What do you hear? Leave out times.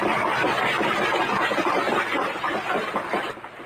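Fire crackling.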